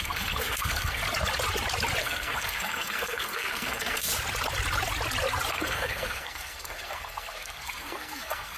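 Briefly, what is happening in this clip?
Shallow stream trickling over rocks, with splashing as fish are rinsed in the water.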